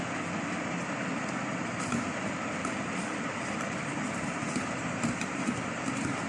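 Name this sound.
plastic bottle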